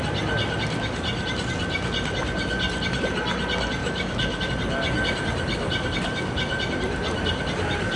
Grachtengordel-Zuid, Amsterdam, Niederlande - Herengracht Utrechtsestraat, Amsterdam - Amsterdam Light Festival.
Herengracht Utrechtsestraat, Amsterdam - Amsterdam Light Festival.
[Hi-MD-recorder Sony MZ-NH900, Beyerdynamic MCE 82]